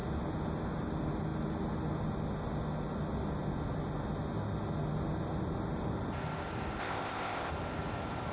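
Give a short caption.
Steady low outdoor background noise with a faint low rumble.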